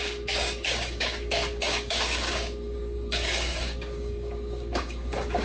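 A kitchen utensil scraping thick whisked egg yolk and sugar out of a small bowl into a larger mixing bowl. A quick run of scrapes and taps lasts about two seconds, then softer scraping.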